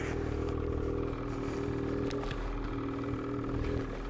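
Ski-Doo 850 two-stroke snowmobile engine idling steadily while the sled sits stuck in deep snow, with one sharp click a little over two seconds in.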